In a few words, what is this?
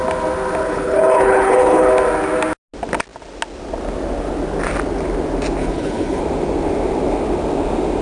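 train horn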